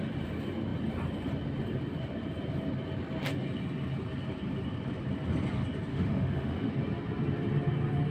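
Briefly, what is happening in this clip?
Cabin noise of a moving trolleybus: a steady rumble of the electric drive and tyres on the road, with a hum whose tones fade and shift in pitch.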